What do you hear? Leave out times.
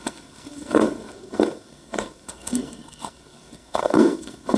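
A person chewing crunchy food, with irregular crisp crunches between quieter pauses.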